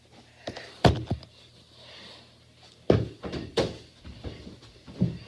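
A string of dull thumps from a beach ball being kicked around a hallway and feet landing on the floor. The loudest thump comes about a second in, with two more close together in the middle and a last one near the end.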